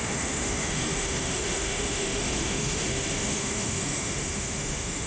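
Steady rush of road traffic passing under and along an elevated metro viaduct, with a constant high hiss over it.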